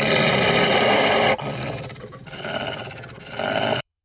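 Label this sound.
wolf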